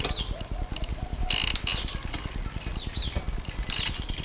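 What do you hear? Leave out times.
Road-bike drivetrain (Shimano 105 5800 with an 11-40 cassette) turned by hand in a workstand.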